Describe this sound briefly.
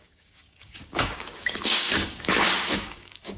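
Hands squeezing, stretching and folding a large mass of slime: squishing with crackling and popping as trapped air bursts. It comes in about five bursts with short quiet pauses between them.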